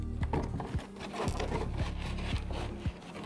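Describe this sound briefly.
White foam packing blocks and a cardboard box being handled as a chip-on-board LED grow light is lifted out, giving a continuous rustling, scraping and crinkling with short knocks and clicks.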